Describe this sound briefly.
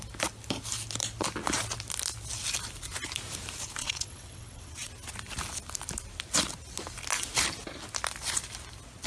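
Slime being pressed, squeezed and stretched by hand, making many small, irregular sticky pops and crackles.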